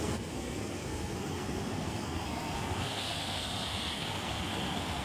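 Water gushing out of a sluice gate in a steady rush, turning brighter and hissier about three seconds in.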